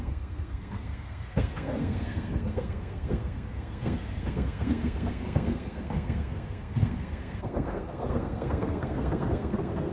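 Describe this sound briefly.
Passenger express train's coaches rolling over the rails as it pulls out and gathers speed, a steady rumble with clickety-clack from the wheels over the rail joints, heard from an open coach door.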